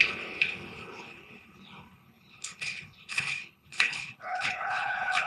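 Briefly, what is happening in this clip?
Knife slicing red chillies on a wooden cutting board, a scattered series of sharp taps.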